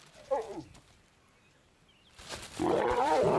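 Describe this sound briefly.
Lions snarling as a lioness fends off an approaching male.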